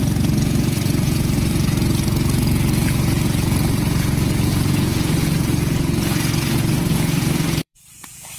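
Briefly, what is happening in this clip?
A small wooden river boat's motor runs steadily while the boat is under way.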